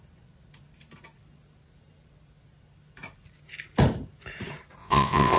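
A faint low hum while solder is quietly run onto the connector pins, then a single knock about four seconds in and a quick run of knocks and clatters near the end as the soldering iron and solder reel are handled and set down on a wooden workbench.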